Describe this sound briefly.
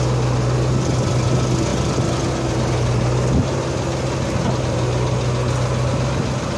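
Diesel engines running steadily: a Farmtrac tractor pulling a trolley fully loaded with soil, with a JCB backhoe loader close by.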